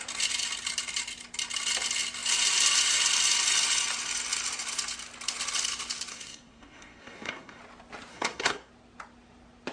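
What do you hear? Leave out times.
Breville Barista Express Impress (BES876) espresso machine running water through its group head.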